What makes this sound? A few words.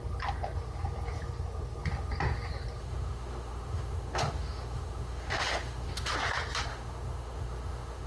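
knock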